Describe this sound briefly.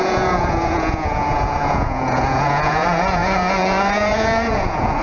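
100cc Parilla reed-valve two-stroke kart engine at racing pace.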